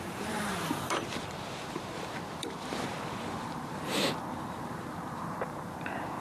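A cast with a 3.60 m Matrix Horizon Pro S-Class feeder rod: a whoosh as the rod is swung and line runs off the reel, loudest right at the start, then a few sharp clicks from the reel and tackle about one, two and a half and five and a half seconds in, with another short rush about four seconds in.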